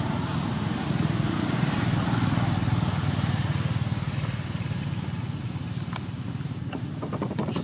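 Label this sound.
background rumble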